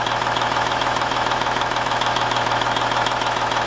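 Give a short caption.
Diesel engine of a 1999 Peterbilt 379 semi truck idling steadily, with a diesel clatter.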